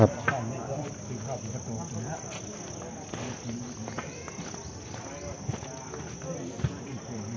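Insects in the surrounding dry forest keep up a steady, unbroken high-pitched drone, with faint voices of people walking along the path.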